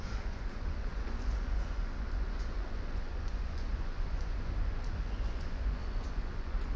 In einem Parkhaus. Die Klänge ein- und ausfahrender Fahrzeuge, das Schlagen von Türen, Benutzung des Kartenautomatens in der hallenden, offenen, betonierten Architektur.
Inside a car park. The sound of cars driving in and out, the banging of car doors and the sound of the card automat reverbing in the open, concrete architecture.
Projekt - Stadtklang//: Hörorte - topographic field recordings and social ambiences